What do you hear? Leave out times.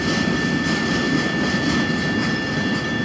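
CN freight train cars rolling through a grade crossing.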